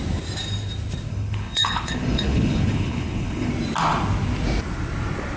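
Rusty iron axe head clinking against the metal hook of a hanging dial scale: two sharp metallic clinks about two seconds apart, each with a brief ring, among a few lighter ticks.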